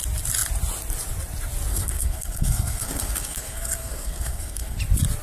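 Soil crumbling and roots rustling and snapping as bare hands pull apart and shake a freshly dug elecampane root clump: scattered crackles with a few dull thuds, the clearest about halfway through and again near the end.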